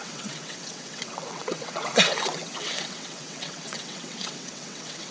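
Light water sounds and small knocks around kayaks on the water, with one sharp, louder knock about two seconds in.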